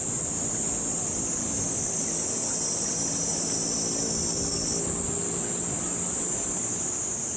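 Steady, high-pitched chorus of insects. A fainter low hum of several steady tones comes in about one and a half seconds in and fades shortly before the end.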